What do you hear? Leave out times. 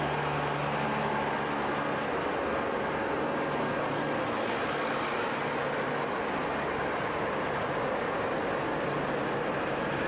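Road traffic on a street: cars and a van driving past with their engines running, and voices talking under it.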